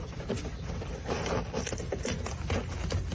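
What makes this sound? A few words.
small animal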